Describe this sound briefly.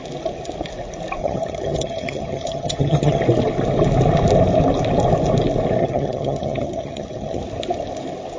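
Scuba diver breathing through a regulator underwater.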